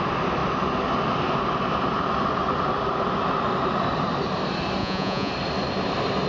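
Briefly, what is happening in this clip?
Airliner jet engines running on the runway and taxiway.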